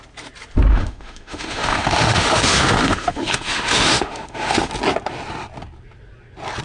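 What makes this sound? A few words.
debris handling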